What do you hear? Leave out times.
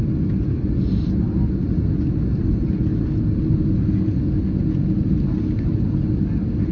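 Steady low rumble inside the cabin of an Airbus A330-300 airliner taxiing on the ground after landing, engines and rolling wheels heard through the fuselage at an even level.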